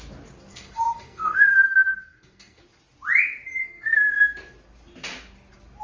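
A person whistling a series of short notes, among them a quick rising sweep, calling to get a small spitz dog's attention.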